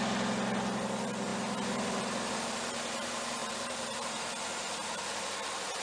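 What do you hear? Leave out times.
The upper engine of a Michigan TLDT20 truck crane, a 320 cubic inch Hercules flathead six, running steadily on all six cylinders after years stuck.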